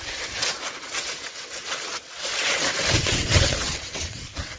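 Rustling and clicking handling noises, uneven and crackly, with a low rumble of wind on the microphone from about two seconds in.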